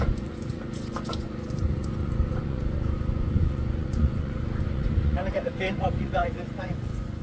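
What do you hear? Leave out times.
Pressure washer lance spraying water onto a metal road sign: a loud, steady hiss over a low, even hum from the machine.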